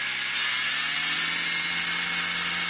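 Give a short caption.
Paramotor engine being pull-started: several short cranking pulls.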